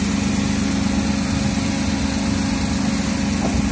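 Small car's engine idling steadily, then a car door is slammed shut at the very end.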